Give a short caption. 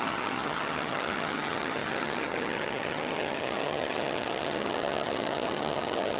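Heavy rain falling steadily, an even hiss, with water running along a concrete storm drain.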